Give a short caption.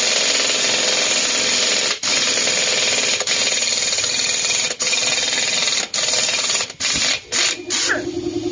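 Pneumatic impact wrench running in repeated bursts on a bolt of a scooter's engine case, with loud air hiss and many brief stops as the trigger is let off.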